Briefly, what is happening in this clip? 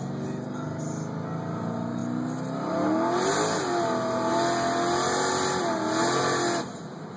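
Twin-turbocharged Ford Mustang engine, heard from inside the cabin, running at part throttle.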